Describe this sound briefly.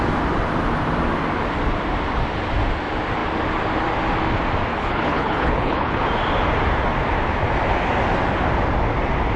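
Road traffic from a car driving in the city.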